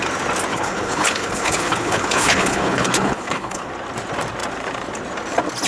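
Land Rover driving slowly through shallow water on a swampy track: a steady wash of water and tyre noise with scattered sharp knocks and splashes, and a low engine note that stands out for a second or so near the middle before it gets quieter.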